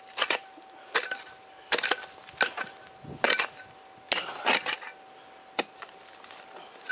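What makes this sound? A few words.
pick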